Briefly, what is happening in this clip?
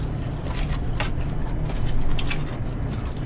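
Chopsticks and plastic spoons clicking and tapping against disposable plastic food containers at irregular intervals, with eating sounds, over a steady low hum.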